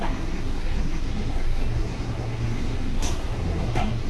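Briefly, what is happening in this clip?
A metal spatula scraping and clinking a few times against an iron kadai as wet, steaming greens are stirred, over a loud steady low hum.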